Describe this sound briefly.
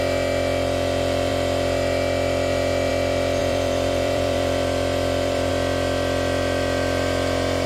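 Coolant exchange machine running steadily with a constant mechanical hum, pumping coolant through a BMW X3's cooling system by a hose at the expansion tank.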